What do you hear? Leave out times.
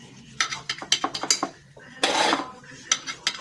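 Plate and knife clattering as a baked bread ring is handled and cut: scattered clinks and scrapes in short clusters.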